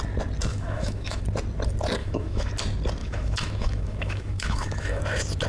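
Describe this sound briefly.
Close-miked mouth sounds of someone chewing instant noodles, with many small wet clicks and smacks.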